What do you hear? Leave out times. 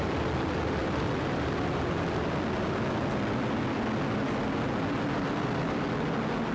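Atlas V rocket climbing away just after liftoff, its RD-180 main engine and two solid rocket boosters firing: a steady, even rumble with no change in loudness.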